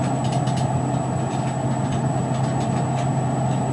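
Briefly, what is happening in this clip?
Steady background hum and hiss with scattered faint clicks.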